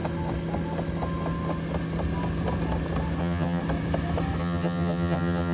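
Caterpillar AP655F tracked asphalt paver's diesel engine running with a steady hum, overlaid by a quick irregular patter of short high squeaks and clicks from the machine.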